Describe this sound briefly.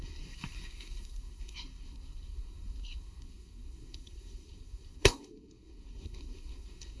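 Three shotgun shots fired from a reed hide.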